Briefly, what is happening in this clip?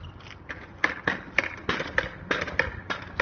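Pogo sticks bouncing on hard ground.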